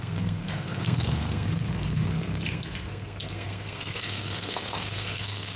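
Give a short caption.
Moong dal pakoras deep-frying in hot oil.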